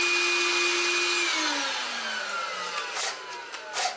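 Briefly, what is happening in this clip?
Vacuum cleaner running steadily while a DeWalt cordless drill bores a pilot hole into a wooden wall stud.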